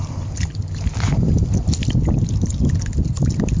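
Muddy water and sand sloshing around in a plastic gold pan as it is shaken vigorously back and forth to liquefy the material, an irregular churning sound with no steady rhythm.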